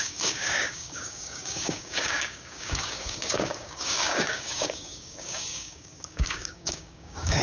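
Grass and dry stalks rustling and crunching as a caught pike is handled on the ground, with scattered clicks and a couple of sharper knocks near the end.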